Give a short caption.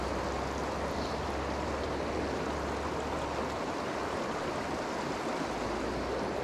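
River rapids rushing over boulders, a steady, even wash of water noise.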